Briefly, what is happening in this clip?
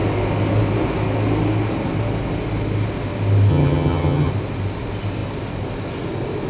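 Live electroacoustic improvisation of field recordings and processed radio: a dense noise drone with a low hum and a thin high whistle.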